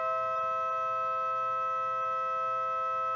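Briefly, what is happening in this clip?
Two metal organ flue pipes sounding together on the voicing rack's wind, a steady held interval of a third, as one pipe is tuned against the other.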